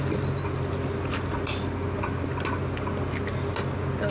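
A person drinking from a plastic water bottle: scattered small clicks and swallowing noises over a steady low hum, with a sharper click near the end.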